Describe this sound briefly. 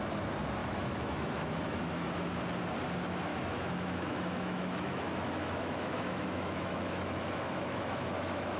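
Montreal Metro diesel work tractor hauling a wagon as it approaches through the tunnel into the station, a loud, steady engine-and-rail rumble echoing off the vault.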